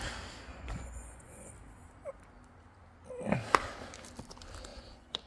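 Soft handling and breathing noise as a person reaches among loose rocks, with a few light clicks and knocks, the clearest about three and a half seconds in and just before the end.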